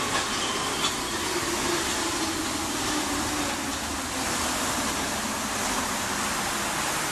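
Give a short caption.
A Paris Metro train running into an elevated station, its motor whine falling in pitch as it slows. After a sudden cut, a Lyon Metro MPL75 train pulls into an underground station, its drive whine sliding steadily down in pitch as it brakes.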